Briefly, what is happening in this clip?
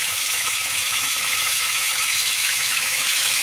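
Whole tilapia frying in hot oil in a shallow pan: a loud, steady sizzle.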